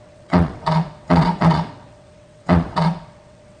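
Bi-xenon solenoid in a Tesla Model S xenon headlight projector, fed from a 12-volt bench supply, clicking on and off. There are six sharp clicks, each with a short low buzz, coming in three pairs.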